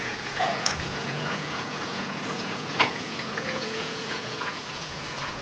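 Hand mixing dry flour and cornmeal in a stainless steel bowl for dumpling dough: faint rubbing and scraping with a few sharp clicks.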